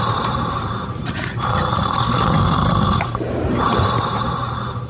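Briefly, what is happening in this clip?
A person snoring loudly.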